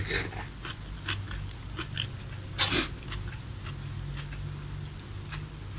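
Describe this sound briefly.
A person eating a mouthful of instant noodles and vegetables.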